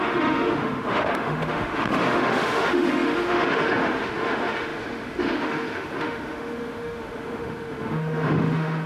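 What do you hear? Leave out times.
Caterpillar excavator demolishing a masonry wall: its engine runs with a steady hum while the bucket breaks the wall.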